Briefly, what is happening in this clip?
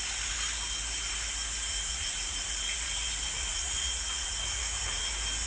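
Forest insect chorus: a steady, high-pitched buzzing with a fine pulsing rhythm.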